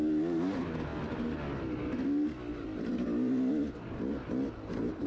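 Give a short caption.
Yamaha YZ250X 250cc two-stroke single-cylinder dirt bike engine running under constant throttle changes. It revs up and down over and over, with several brief drops where the throttle is chopped.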